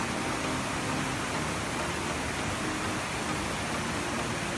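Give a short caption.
Rushing water of a rocky river spilling over boulders and small cascades, a steady, even roar of white water.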